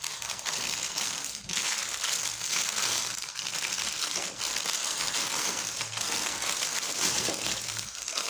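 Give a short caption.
Plastic shipping bags crinkling and rustling as they are handled, cut and pulled open, with scattered short crackles.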